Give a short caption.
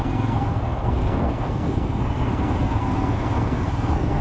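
Royal Enfield Himalayan's 411 cc single-cylinder engine running steadily while the motorcycle is ridden at low revs in third and fourth gear, heard from the rider's position.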